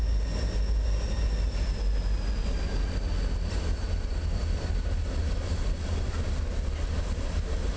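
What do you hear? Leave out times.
Freight train cars rolling past with a steady low rumble.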